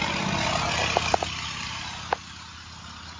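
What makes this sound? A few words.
vehicle engine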